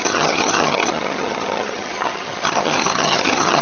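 Electric hand mixer running, its beaters whipping egg whites past soft peaks into meringue in a mixing bowl. The steady motor whir grows louder twice as the beaters are worked through the bowl.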